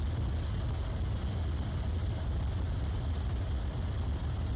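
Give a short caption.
Helicopter rotor and engine noise heard from inside the cabin in flight: a loud, steady low drone with a faint, even whine above it.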